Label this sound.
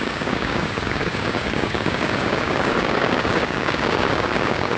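rain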